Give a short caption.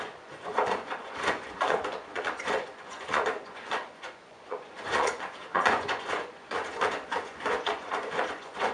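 Candy GrandO Simply-Fi front-loading washing machine tumbling a load of wet baby clothes during a wash or rinse: irregular swishing, sloshing and soft thuds as the laundry drops in the turning drum, with a few brief lulls.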